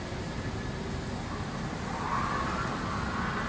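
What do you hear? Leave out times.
Battery-electric Haulotte Star 20 vertical mast lift driving at its fast drive speed: a steady motor hum with small wheels rolling on concrete. A few sharp knocks and a couple of swells of scuffing noise come through along the way.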